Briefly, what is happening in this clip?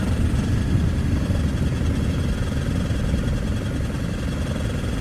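Honda Transalp 700's V-twin engine running at road speed under a heavy rush of wind and road noise, its note shifting up and down a few times through the bends.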